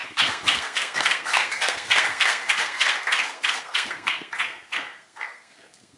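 Hand clapping in applause, an even beat of about three claps a second that dies away about five and a half seconds in.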